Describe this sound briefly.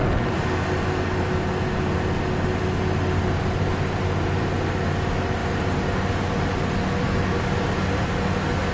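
Leyland lorry's diesel engine running steadily at highway speed, heard inside the cab.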